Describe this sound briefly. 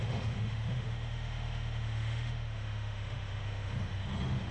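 Kubota M6040 tractor's four-cylinder diesel engine running steadily, with occasional clanks and knocks.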